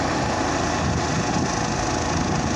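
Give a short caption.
Airbus H135 helicopter climbing away after takeoff.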